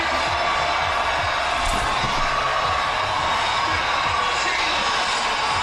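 Football stadium crowd noise from a TV broadcast, steady throughout, with a commentator's voice faint underneath.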